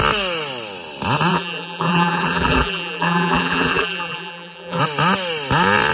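Ported 43cc Echo two-stroke chainsaw revved in the air: several throttle blips, each rising quickly to full speed, held briefly, then falling back. Near the end it is held at steady full throttle.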